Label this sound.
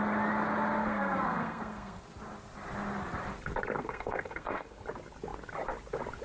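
vehicle engine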